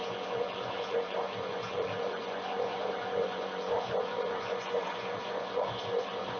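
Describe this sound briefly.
Metal lathe running with a steady hum while a homemade M42×1.5 threading die cuts a thread onto a soft aluminium bar.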